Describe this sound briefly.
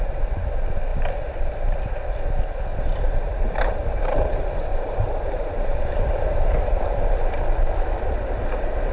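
Muffled underwater noise picked up by a camera in a waterproof housing held below the surface: a steady low rumble with a hiss over it and a few faint clicks.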